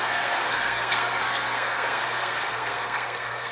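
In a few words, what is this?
applause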